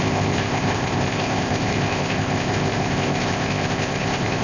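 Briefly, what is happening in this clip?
Large band sawmill running steadily, its blade sawing through a log as the carriage feeds it.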